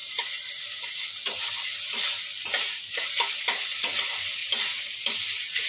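Long-handled metal spatula stirring and scraping a vegetable mix in a stainless steel kadai, with repeated scrapes about twice a second over a steady sizzle of frying.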